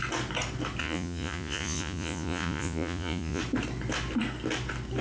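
Close-miked chewing of a mouthful of grilled barbecue beef rib: a run of many small, irregular mouth clicks.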